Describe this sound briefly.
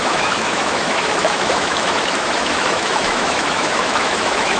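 Steady, even rushing of flowing water, like a stream, with no change over the whole stretch.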